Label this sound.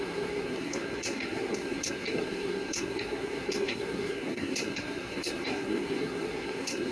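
remote control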